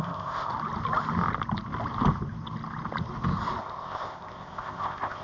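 Small waves lapping against a fishing kayak's hull: a low steady wash with scattered small irregular taps and clicks.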